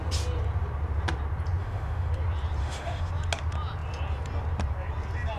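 Outdoor ballfield ambience: faint spectator voices over a steady low rumble, with a sharp pop about a second in as the pitch smacks into the catcher's mitt, and another lighter click a couple of seconds later.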